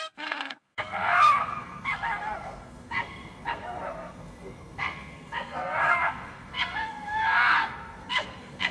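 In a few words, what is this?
geese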